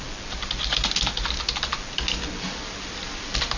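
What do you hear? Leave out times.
Typing on a computer keyboard: runs of quick keystrokes.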